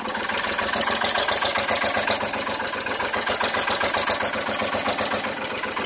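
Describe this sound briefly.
Lister SL3 three-cylinder air-cooled diesel engine running on its first start, with a fast, even knock.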